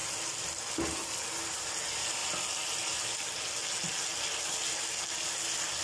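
Chicken pieces frying in oil in a pan, a steady sizzle, with a wooden spoon stirring them and a light knock against the pan about half a second in.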